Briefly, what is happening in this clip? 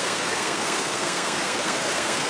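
Small creek running fast over rocks as white water.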